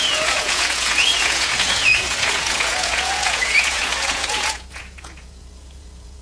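Large crowd applauding and cheering, with whoops rising and falling over the clapping. It cuts off suddenly about four and a half seconds in, leaving only a faint steady hum.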